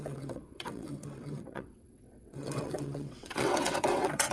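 Electric domestic sewing machine stitching slowly over a nylon zipper, backstitching to secure the seam. The stitching stops about one and a half seconds in, and after a brief pause a louder stretch of machine and handling noise follows near the end.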